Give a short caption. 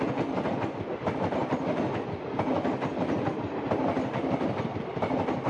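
Train wheels clattering rhythmically over rail joints with a steady running rumble as a train passes, just after a horn blast ends.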